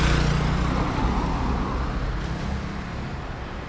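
Small street motorcycle passing close by with two riders aboard, its engine hum loudest in the first second and then slowly fading as it moves away.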